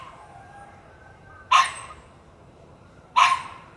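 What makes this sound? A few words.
animal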